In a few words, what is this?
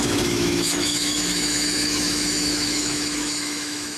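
hydraulic crane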